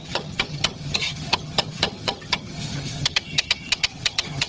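Takatak: metal spatulas striking a flat metal griddle (tawa) as chicken liver and onions are chopped on it, a rhythmic run of sharp metallic clacks at about four a second, with a short pause about two and a half seconds in and then a quicker run.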